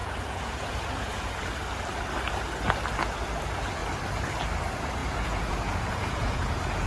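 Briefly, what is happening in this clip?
A shallow woodland stream flowing over stones: a steady, gentle rush of water, with a low rumble underneath.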